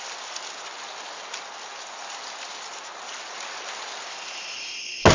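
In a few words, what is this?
crickets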